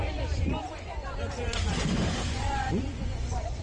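A person jumping into the sea: a sudden splash a little before halfway through, followed by about a second of churning water, with voices around it.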